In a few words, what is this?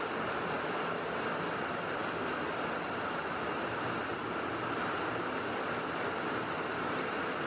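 rain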